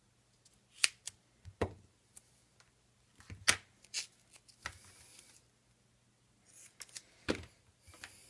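Hand-handling noises with a roll of double-sided foam mounting tape and small parts on a workbench mat: scattered sharp clicks and taps, and two short rustling hisses, one in the middle and one near the end, over a low steady hum.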